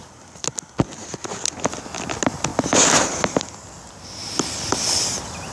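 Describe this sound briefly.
Footsteps crunching on a thin icy crust of snow: irregular sharp crunches and crackles.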